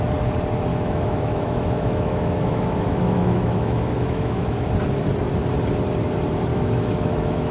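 Steady low rumble with a constant mechanical drone of several held tones, the sound of a running motor, unchanging throughout.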